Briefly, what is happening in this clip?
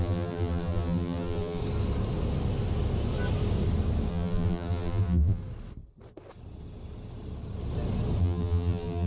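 Steady rumble of a moving open-top double-decker bus and the city traffic around it, heard from the open upper deck.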